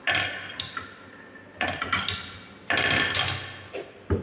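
Glass marbles rolling down a wooden marble run and clacking into a line of marbles queued against a wooden stop block: bursts of sharp clicks about half a second to a second apart, then a few softer knocks near the end.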